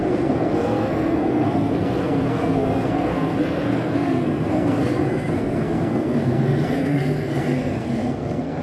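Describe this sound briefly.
A field of 360 winged sprint cars racing on a dirt oval, their methanol-burning V8s at full throttle, with many overlapping engine notes rising and falling as the cars go round.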